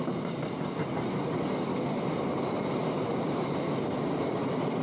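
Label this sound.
freight train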